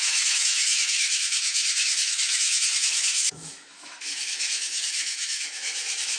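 600-grit wet sandpaper rubbed rapidly back and forth by hand over a black-primed 3D-printed plastic part in wet sanding: a steady rasping hiss. It stops briefly a little past halfway, then resumes a little softer.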